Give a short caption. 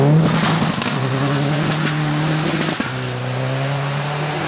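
Rally car engines revving hard on a snow stage, the pitch climbing and dropping sharply through gear changes, over a hiss from the tyres throwing up snow. One of the cars is a Subaru Impreza rally car with a turbocharged flat-four.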